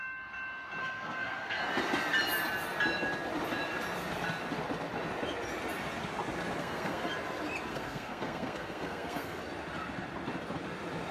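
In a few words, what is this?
train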